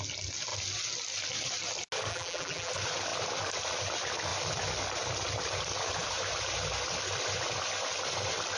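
Chicken karahi sauce with yogurt stirred in, bubbling and sizzling in a black karahi wok: a steady crackling hiss. A brief break about one and a half seconds in, after which the sizzling is louder.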